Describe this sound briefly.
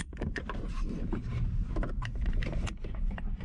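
Flat-blade screwdriver scraping and clicking against the plastic of the center console's USB and audio-input hub as it is pried out. There are many small irregular clicks and scrapes over a steady low rumble.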